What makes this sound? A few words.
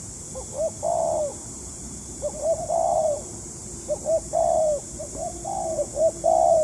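dove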